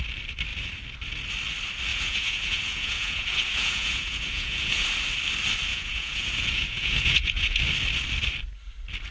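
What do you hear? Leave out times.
A camera drone's propellers run with a steady high hiss while wind buffets the microphone with a constant rumble.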